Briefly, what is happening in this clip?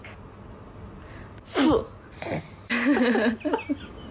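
A few short, sneeze-like nasal blasts into a tissue held to a cat's nose.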